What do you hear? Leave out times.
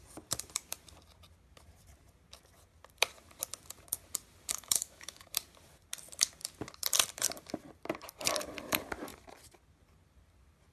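The cellophane wrap and cardboard box of a small action figure being torn open and handled, heard as irregular tearing, crinkling and crackling with sharp clicks.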